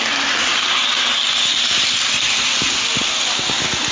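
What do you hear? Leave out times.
Two H0-scale model electric locomotives, a Märklin BR 103 among them, running one behind the other on a circle of track: a steady whirring, rattling hiss of motors and wheels on the rails.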